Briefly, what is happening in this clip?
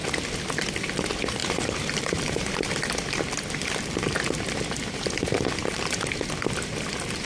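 Steady rain: an even hiss with many separate drops ticking irregularly on a nearby surface.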